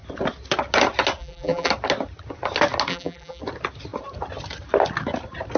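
Rhodesian Ridgeback puppies moving about: a scatter of brief, irregular little noises and squeaks, a few louder ones about half a second in, around two and a half seconds in and past four and a half seconds in.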